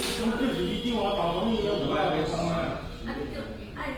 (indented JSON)
{
  "title": "彰化聖王廟, Changhua City - play chess",
  "date": "2017-03-18 15:27:00",
  "description": "Inside the temple, Bird call, The old man is playing chess",
  "latitude": "24.08",
  "longitude": "120.54",
  "altitude": "22",
  "timezone": "Asia/Taipei"
}